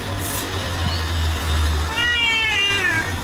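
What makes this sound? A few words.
cat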